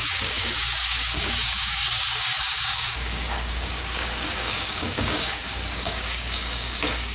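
Minced mutton (keema) sizzling as it fries in hot oil with onions and spices, stirred with a spatula, with a few short scrapes of the spatula against the pan. The sizzle drops a little about three seconds in.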